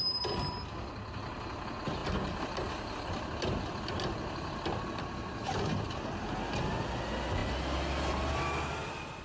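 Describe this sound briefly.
Mack LEU front-load garbage truck running and working a pickup. Its diesel engine rises and falls in pitch under the hydraulics, with repeated metal clanks and bangs and hisses of the air brakes.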